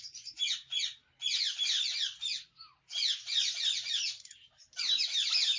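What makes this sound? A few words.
lovebird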